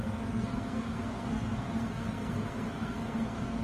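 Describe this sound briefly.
Gibson/Nordyne gas furnace running with its front panel off: a steady motor hum with a fainter high whine over it.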